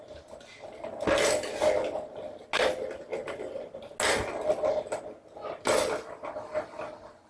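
Balls knocking and rattling around a plastic tiered ball-track cat toy as a kitten bats at it: four sharp knocks, each trailing off in a short rattle of the ball rolling in the track.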